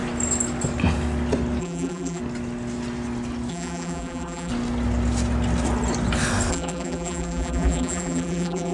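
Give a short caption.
A Ragdoll kitten's claws scratching and clicking on wooden louvered shutters as it paws and climbs at the slats: scattered knocks and rattles at irregular moments, over a steady low hum.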